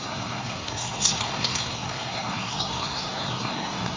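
Cauliflower pakoras deep-frying in hot oil: a faint, steady sizzle with a few crackling pops, the most around a second in.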